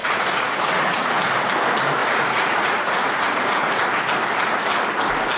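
Audience applauding, breaking out suddenly and then holding at an even level.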